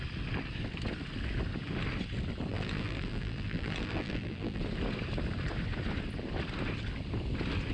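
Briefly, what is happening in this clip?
Mountain bike ridden down a dirt enduro trail: constant wind buffeting on the camera microphone over tyre noise, with frequent short knocks and rattles from the bike over bumps.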